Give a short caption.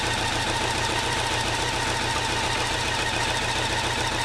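BMW K1100RS's liquid-cooled inline four-cylinder engine running steadily at a constant speed, with no revving, while its fuel injection is tuned.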